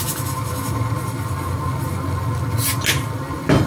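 Small kitchen handling sounds at the stove: a brief rustle at the start, then a sharp click about three seconds in and a heavier knock just after, as a small plastic-capped seasoning bottle is closed and set down on the counter.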